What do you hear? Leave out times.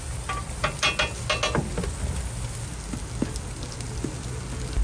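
Food sizzling on a Korean street-toast stall's griddle.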